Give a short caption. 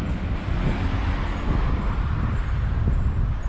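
Road traffic noise: a steady low rumble.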